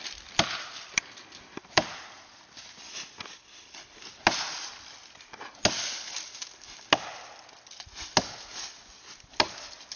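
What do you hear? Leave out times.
Axe chopping into a small felled log.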